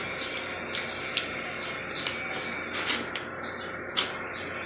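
Close-up eating sounds of air-fried shrimp being peeled by hand and chewed: scattered sharp clicks and smacks, a few of them louder, with short high chirps in the background.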